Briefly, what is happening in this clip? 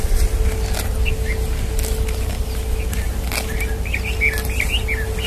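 Cows grazing.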